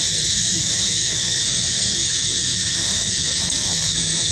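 Steady high-pitched insect chorus from the forest canopy, an even shrill hiss. Faint low-pitched sounds come and go underneath, and a single sharp click is heard about two-thirds of the way through.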